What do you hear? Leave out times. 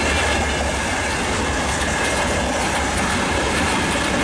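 A freight train's open wagons and tank cars rolling past, the wheels clattering steadily over the rail joints under a steady high-pitched ring. As the tail of the train goes by.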